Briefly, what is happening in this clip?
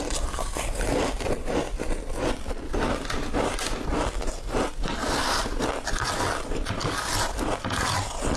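Close-miked crunching of shaved ice, with dense crackling bites and chewing throughout, and a metal spoon scraping through the ice in a glass dish.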